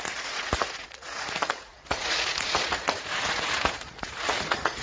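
Consumer fireworks going off: scattered sharp pops at first, then from about two seconds in a dense run of crackling, many small snaps close together.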